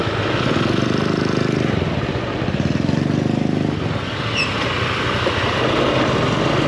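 A Yamaha Aerox 155 scooter's single-cylinder engine running at low speed on a rough road, with the throttle opened briefly twice, about half a second in and again about two and a half seconds in.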